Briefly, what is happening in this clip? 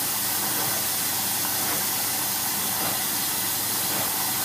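Hoover Dynamic washing machine on a Delicate 40 wash, with a steady hiss of water running into the drum over a low hum and a few faint clicks.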